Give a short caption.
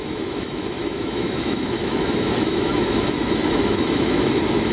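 Steady cabin noise of a jet airliner in flight.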